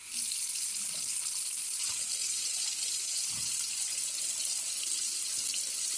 Sound effects > Objects / House appliances
Water running from the open tap.